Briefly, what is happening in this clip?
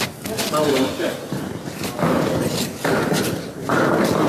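Indistinct chatter of several people's voices in a hall.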